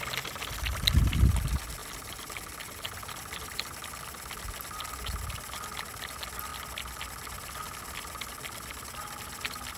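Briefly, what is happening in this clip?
A thin stream of water splashing and trickling steadily from the spout of a small belt-driven model water pump into a brass bowl. A few low thuds come through.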